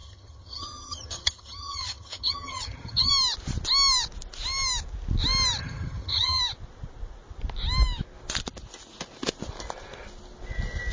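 An animal's short, high calls, each rising and falling in pitch, repeated about nine times a little under a second apart.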